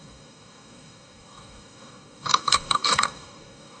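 A quick run of sharp clicks and crunches, about five or six in under a second, a little past the middle; otherwise quiet.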